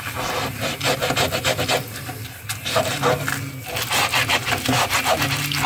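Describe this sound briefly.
Fingers scrubbing soap along the ridged grooves of a wet cast iron grill pan.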